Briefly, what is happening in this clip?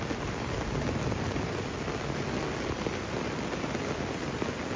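Heavy rain falling steadily on leafy field crops and trees: a dense, even hiss of drops.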